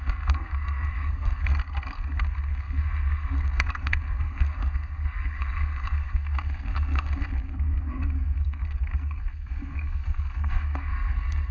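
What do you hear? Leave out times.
Continuous wind rumble on the microphone of a bike riding downhill at speed, over the crunch and rattle of tyres rolling through fallen leaves and over dirt singletrack. Frequent small clicks and knocks come from the bike jolting over the trail.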